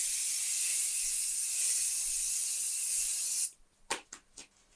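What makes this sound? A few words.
spray bottle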